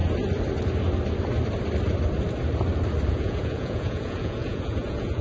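Steady rush of rain and wind, with wind buffeting the microphone in a low rumble.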